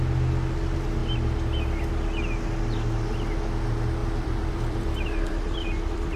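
Century 1150R rotator wrecker's diesel engine running steadily with a constant hum while the boom holds the lifted SUV. Small birds chirp several times over it, in two short clusters.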